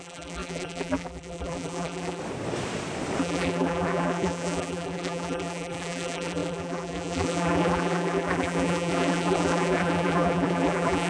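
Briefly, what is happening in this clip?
Ocean surf breaking and washing up a sand beach, swelling and easing in long surges, with wind buffeting the microphone.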